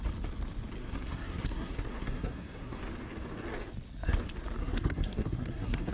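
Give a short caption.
Mountain bike rolling fast down a dirt singletrack: a steady rush of tyre and wind noise.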